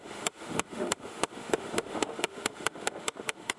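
Small metal meat mallet pounding bait on a plastic cutting board, a run of sharp knocks about three a second that quicken toward the end, beating the bait to release its flavour.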